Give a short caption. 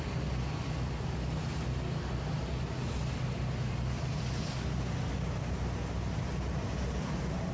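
Wind and churning water heard from a moving boat.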